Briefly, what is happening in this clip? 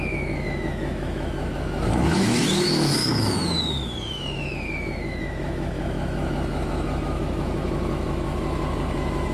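LLY Duramax diesel with a 64mm turbo idling with a steady turbo whistle.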